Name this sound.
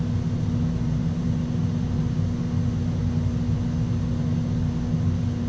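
whistling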